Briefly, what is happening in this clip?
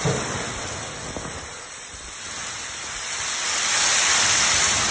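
Heavy rain pouring down with a steady hiss.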